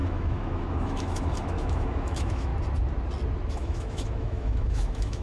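Scattered light clicks and taps of engine-bay parts being handled, over a low rumble of handling noise on the microphone.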